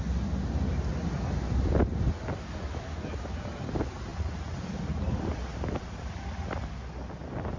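Wind buffeting the microphone on a boat at sea, over a steady low rumble and the wash of the sea, with a few short slaps.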